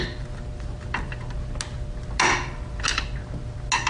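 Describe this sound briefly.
Metal hand tools, pliers and a screwdriver, clicking and clanking irregularly against the hose clamps and the tractor's transmission housing as the clamps are worked loose.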